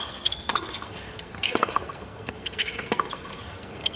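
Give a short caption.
Tennis rally on a hard court.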